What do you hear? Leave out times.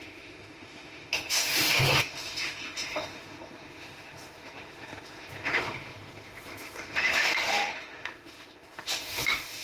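Steel ladle and pressure cooker clattering in several short bursts as raw mutton is tipped into the masala and stirred.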